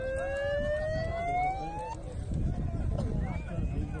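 A large outdoor crowd of kupkari spectators murmuring and calling out. Over the first two seconds a long, clear tone rises steadily in pitch and then cuts off suddenly.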